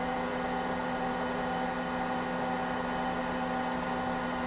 Mont-Saint-Guibert, Belgique - The dump
This is the biggest dump of Belgium. A big machine is catching gas into the garbages.
Mont-Saint-Guibert, Belgium, 2 October 2016, 13:40